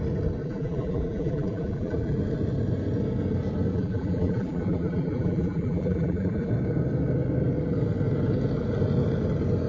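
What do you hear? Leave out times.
Traxxas TRX-4 K5 Blazer 1/10-scale RC crawler running, a steady low drone.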